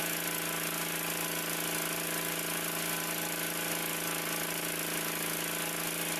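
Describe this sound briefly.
Petrol-engine inflator fan running steadily, blowing cold air into a hot air balloon envelope during cold inflation.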